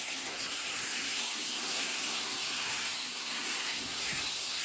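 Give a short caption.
Pressure washer jet hissing steadily as it blasts dirt off concrete roof tiles, with a steady hum from the machine underneath.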